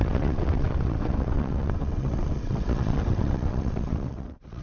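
Wind noise buffeting the GoPro's microphone on a motorcycle riding at speed, a steady rushing noise. It drops out sharply for a moment near the end.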